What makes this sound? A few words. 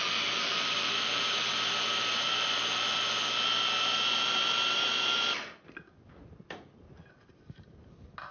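food chopper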